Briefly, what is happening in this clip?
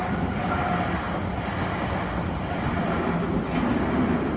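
Electric commuter train passing over a level crossing.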